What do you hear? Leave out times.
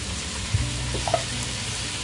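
Chicken pieces sizzling in hot oil in a nonstick wok, with a wooden spatula scraping and tapping against the pan as they are stirred.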